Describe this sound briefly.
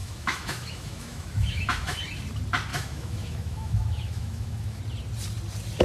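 A hand rustling and splashing through shallow water and floating water hyacinth while grabbing a fish.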